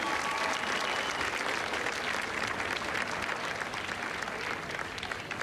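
Large theatre audience applauding, the clapping slowly dying down toward the end.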